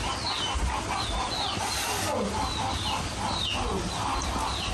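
Chickens clucking and peeping: a steady run of short, high, falling chirps, several a second, with a couple of lower falling calls among them.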